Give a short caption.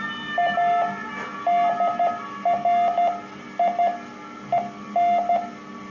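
Morse code (CW) from an amateur radio transceiver on the 30 m band: a single mid-pitched tone keyed on and off in dots and dashes, over faint receiver hiss.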